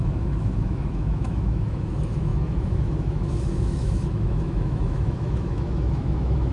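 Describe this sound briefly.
Steady low rumble of a Suzuki car driving at road speed, engine and tyre noise as heard inside the cabin.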